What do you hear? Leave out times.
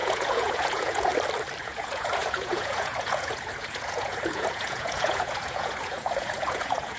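Shallow river flowing over a riffle and around a fallen log: a steady sound of running water.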